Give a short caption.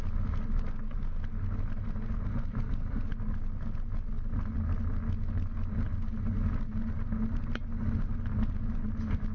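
Volvo car driving on a gravel road, heard from inside the cabin: a steady low engine and road rumble with scattered sharp ticks.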